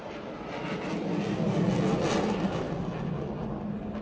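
A jet aircraft flying past overhead: a rushing, rumbling engine noise that swells to its loudest about halfway through and then fades.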